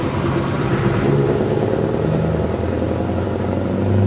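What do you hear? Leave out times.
Scania V8 truck engine driving past under power.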